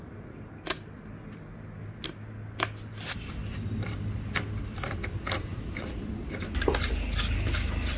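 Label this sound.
router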